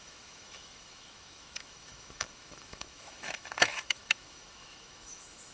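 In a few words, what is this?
fork on mess tin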